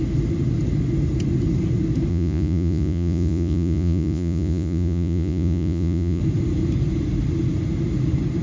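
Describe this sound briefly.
Cabin noise inside a Boeing 737-800 airliner in flight: a steady, unbroken low rumble of the engines and rushing air.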